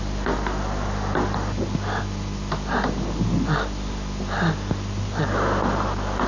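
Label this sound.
hum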